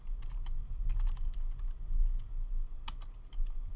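Typing on a computer keyboard: a run of irregular key clicks, with one louder keystroke a little over two and a half seconds in as the Enter key submits a terminal command. A steady low hum runs beneath.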